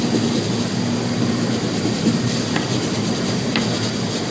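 Black wax crayon scratching on paper, faint, in quick short strokes while fur texture is drawn, with a few sharper ticks in the second half.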